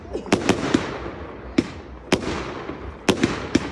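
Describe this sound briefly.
Fireworks display.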